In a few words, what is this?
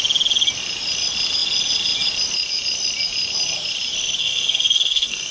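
night chorus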